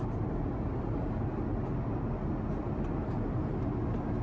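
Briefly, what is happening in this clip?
Airbus A350 airliner cabin at cruise altitude: a steady rushing drone of airflow and engine noise, with a few faint clicks.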